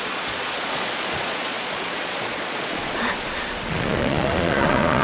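Heavy rain pouring down, a steady hiss; about three and a half seconds in, a deeper rumble and a few held tones join it.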